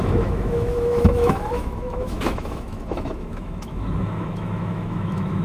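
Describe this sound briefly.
A road vehicle driving.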